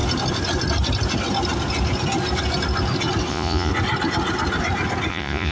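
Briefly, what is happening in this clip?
A small engine running steadily with a fast, even rattle.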